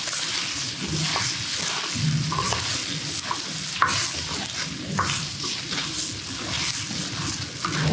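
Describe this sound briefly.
Kimchi-and-pork fried rice sizzling in a hot pan while it is stirred and turned over. A constant sizzle runs under irregular scrapes and taps of the utensil against the pan.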